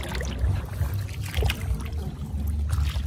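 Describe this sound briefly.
Irregular sloshing and splashing in shallow, muddy rice-paddy water, over a steady low rumble.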